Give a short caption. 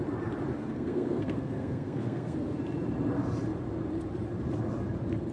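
Aeroplane passing overhead: a steady, low rumble.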